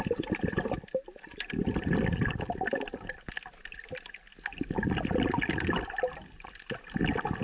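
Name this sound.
underwater water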